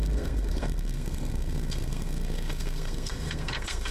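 Rally car's engine running at low speed as heard from inside the cabin, a steady low rumble as the car creeps forward on snow, with a few sharp clicks, the loudest near the end.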